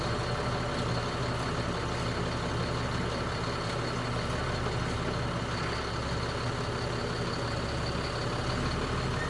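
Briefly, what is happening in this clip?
Caterpillar C7 7.2-litre inline-six turbo diesel of a Ford F750 truck starts up and settles into a steady idle. Short hisses of air from the air-brake system come several times.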